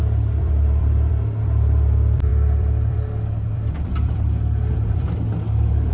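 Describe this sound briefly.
Steady low rumble of a vehicle running, swelling and dipping.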